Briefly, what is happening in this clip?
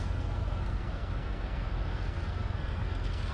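1963 Massey Ferguson 35X's 2.5-litre three-cylinder diesel engine running steadily under load, pulling a two-furrow mounted plough through the soil.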